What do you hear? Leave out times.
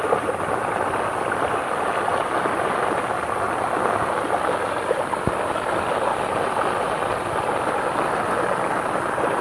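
Muddy stream water flowing steadily, an even rushing sound that does not change.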